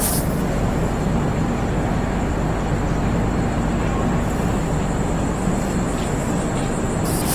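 Express passenger train running, a steady low rumble with a thin high steady whine over it and a brief hiss near the start and again near the end.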